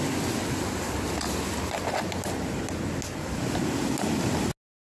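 Sharp plastic clicks and knocks from clear tackle boxes with snap latches being handled and pressed shut, over a steady low outdoor rumble. The sound cuts off to silence near the end.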